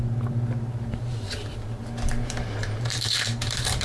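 Foil hockey-card pack wrapper being handled and torn open, with scattered crackles and a denser crinkling patch about three seconds in, over a steady low hum.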